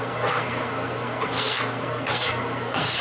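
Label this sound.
chalk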